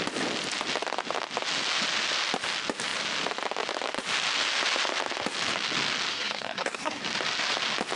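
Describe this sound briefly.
Aerial firework shells bursting.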